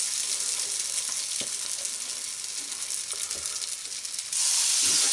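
Bubble and squeak mixture of mashed potato and cabbage frying in hot oil in a frying pan, sizzling steadily. A little over four and a half seconds in, a second spoonful lands in the pan and the sizzle suddenly gets louder, with a few faint knocks of the spatula in between.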